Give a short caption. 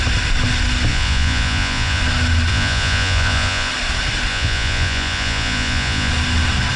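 Raft rushing down an enclosed water slide: a steady low rumble and hiss of water.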